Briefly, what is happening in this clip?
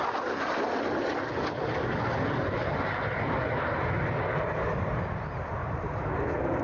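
Lockheed Martin F-35 Lightning II fighter's single F135 afterburning turbofan.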